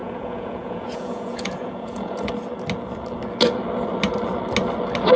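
Vintage Lafayette HE-80 shortwave receiver's speaker hissing with static between stations, with scattered clicks and crackles, one sharp and much louder a little past halfway. About a second before the end a station's audio comes up out of the static as the set is tuned onto it.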